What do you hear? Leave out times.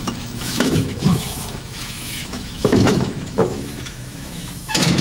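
Rustling, clatter and soft knocks from a manual wheelchair being wheeled into a room.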